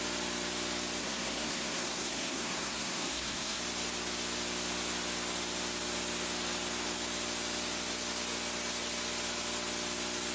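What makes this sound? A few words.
pressure washer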